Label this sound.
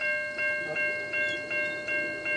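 train horn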